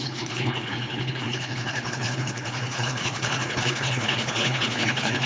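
Fox-body Ford Mustang's engine idling steadily through its exhaust, with no revving.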